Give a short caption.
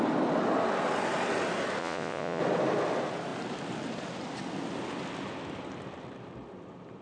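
PDQ Tandem Surfline car wash spraying water and scrubbing with its brushes against the car, heard from inside the cabin as a loud, steady rushing and pattering.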